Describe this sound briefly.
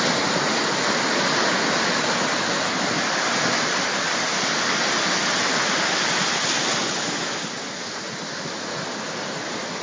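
Ocean surf breaking and washing up the shore.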